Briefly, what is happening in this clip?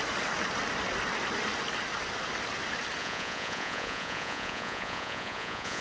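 Water swirling in a whirlpool round the Rain Oculus's large acrylic bowl and pouring down through the hole at its centre: a steady rushing of water.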